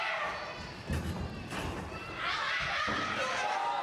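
Several heavy thuds on a wrestling ring a little after a second in, between loud shouts and yells from the wrestlers and crowd in a hall.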